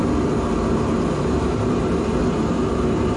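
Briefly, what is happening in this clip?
Gas burner firing, a loud, steady, jet-like roar of the flame.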